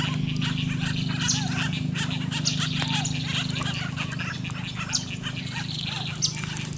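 Mixed bird calls from the mangroves: many short chirps and twitters, with a soft arched note repeated every second or two. A steady low hum runs underneath.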